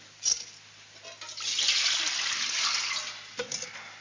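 Water splashing in an enamel washbasin for about two seconds as a man washes his face and hands, with a sharp knock just before and another near the end.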